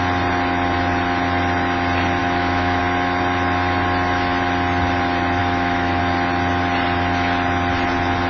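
Steady electrical mains hum: several constant tones over a light hiss, with no change.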